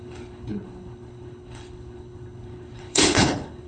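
A compound bow shot a little past three seconds in: a single sudden, loud snap as the string is released and the arrow flies, fading within about half a second.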